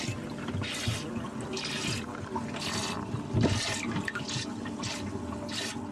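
Water splashing and gurgling in a fishing boat's livewell, in repeated gushes about once a second over a steady low hum.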